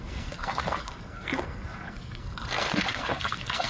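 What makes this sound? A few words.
water splash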